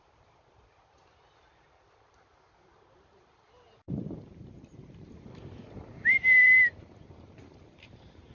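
A loud, single-pitched whistle about six seconds in, a quick blip then a held note of about half a second, given to call the dogs. From about four seconds in, wind rumbles on the microphone.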